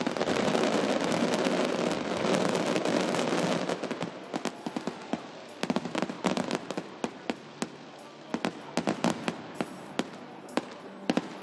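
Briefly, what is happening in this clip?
Fireworks display: a dense, continuous run of crackling and banging shells.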